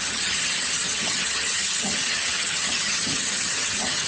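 Green beans with tomato and ground spices sizzling steadily in oil in a nonstick frying pan, stirred with a wooden spatula that scrapes lightly against the pan now and then.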